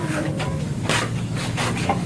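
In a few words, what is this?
water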